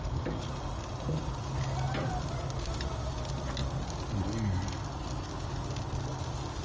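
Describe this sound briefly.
Barbecue-sauce-glazed beef brisket and chicken wings sizzling on a wood-fired grill grate.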